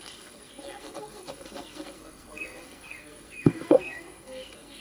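Birds chirping, with two sharp knocks close together about three and a half seconds in as a knife cuts through grilled chicken onto a wooden board.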